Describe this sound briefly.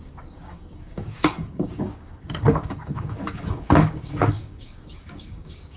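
Knocks and clatter of hard plastic fan housing parts being handled and set down on a wooden table during disassembly.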